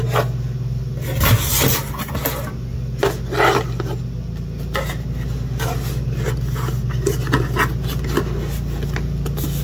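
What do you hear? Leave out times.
Product packaging being handled and opened: scattered scrapes, rustles and clicks.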